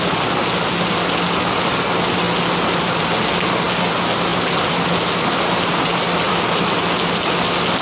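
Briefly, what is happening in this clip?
Steady rain falling, an even hiss with a few louder single drops, over a steady low tone.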